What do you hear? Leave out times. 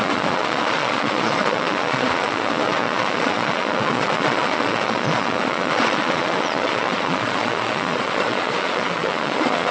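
Steady splashing and churning of river water as a herd of African elephants wades through it.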